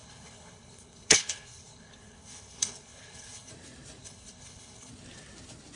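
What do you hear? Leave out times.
A few sharp, scattered metal clinks and clanks as tools and parts are handled on an electric motor's end cover.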